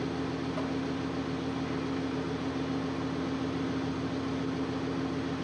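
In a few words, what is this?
hammer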